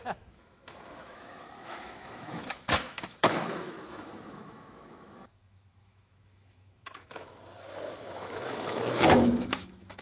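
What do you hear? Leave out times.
Skateboard wheels rolling over concrete paving, broken by sharp clacks of the board being popped and landed.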